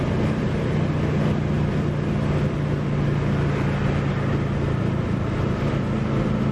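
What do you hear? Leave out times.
Subaru WRX STI's turbocharged 2.5-litre flat-four, on a loud aftermarket exhaust, heard from inside the cabin while cruising at highway speed: a steady low drone over tyre and road noise.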